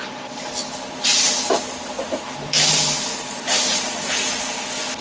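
Browned pork belly pieces tipped from a stainless steel tray into a wok of boiling sauce, hissing and sizzling in three bursts, the loudest about two and a half seconds in. A short knock comes just before the middle burst.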